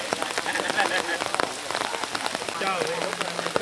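Steady rain falling, a dense hiss with many sharp drop hits.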